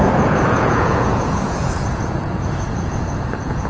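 A cricket chirping steadily in short, high, evenly spaced pulses, several a second, over a low background rumble.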